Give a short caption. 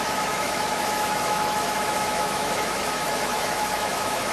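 Wood pellet production line running: the pellet mill and its conveyors make a loud, steady mechanical din, with constant whining tones held throughout.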